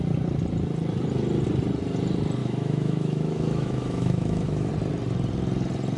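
Mini bike's small engine running as it is ridden slowly around, its note wavering a little up and down.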